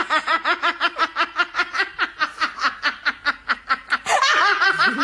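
High-pitched snickering laughter: a rapid, even string of short 'he-he-he' pulses, about six or seven a second, starting a fresh run about four seconds in.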